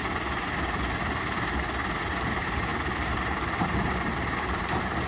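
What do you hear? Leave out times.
Jonsson 1208 mobile jaw crusher running together with a tracked screening plant and excavator: a loud, steady din of diesel engines and crushing machinery.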